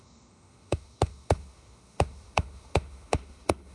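Hammer striking under a lifted asphalt shingle tab: eight sharp blows starting about a second in, three quick ones, a short pause, then five at an even pace about a third of a second apart.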